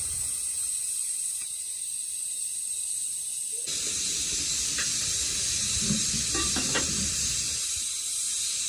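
Steady hiss of food cooking over heat. The sound changes abruptly about four seconds in, and a few faint light knocks come in the second half.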